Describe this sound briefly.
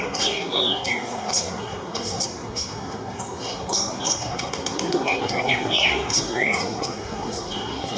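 Several small songbirds, saffron finches and double-collared seedeaters, chirping and calling at once. The calls are short downward-sliding notes and quick high chips, scattered throughout with brief pauses.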